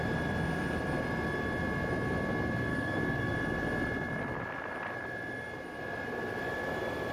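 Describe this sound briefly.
Helicopter engine and rotor running, heard from inside the cabin.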